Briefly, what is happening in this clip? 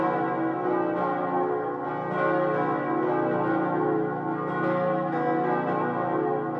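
Full peal of the Marienkirche's swinging bronze church bells, tuned B, C♯, D♯ and F♯ with a small high F bell. Their strokes overlap into a continuous, irregular mesh of ringing tones.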